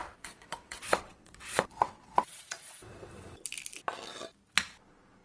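Kitchen knife cutting through a carrot on a wooden cutting board, about seven sharp chops in the first two and a half seconds. Then the shell of a hard-boiled egg crackles as it is peeled, with one last sharp tap near the end.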